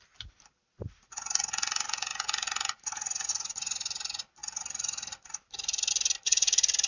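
Hand scraping of the worn dovetail of a Schaublin 102 compound slide, played back five times faster, so the scraper strokes run together into a rapid, high-pitched rasping that starts about one and a half seconds in and breaks off briefly four times. A few faint clicks come before it.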